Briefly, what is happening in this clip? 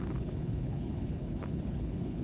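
Steady low roar of an Airbus A321neo in flight, heard inside the cabin: engine and airflow noise from its Pratt & Whitney PW1100G geared turbofans.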